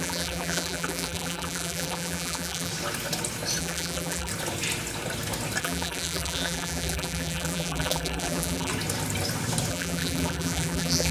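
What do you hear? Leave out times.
Steady running water, with a low hum underneath and scattered small drips and splashes.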